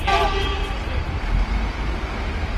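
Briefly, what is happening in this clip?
Steady low rumble of outdoor city background noise.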